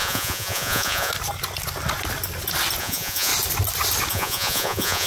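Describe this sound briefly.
Goat kids crowding around teat feeding buckets: faint, scattered small clicks and rustling.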